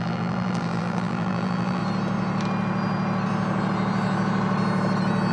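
ASLAV wheeled armoured vehicle's diesel engine running steadily with a low drone as the vehicle rolls slowly past. The sound cuts off abruptly near the end.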